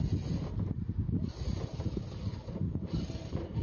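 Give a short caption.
Radio-controlled FTX Outback Tundra crawler driving over gravel: its knobbly tyres crunch over the stones while its brushed electric motor and gears whir. The whir stops and starts several times as the throttle is let off and applied.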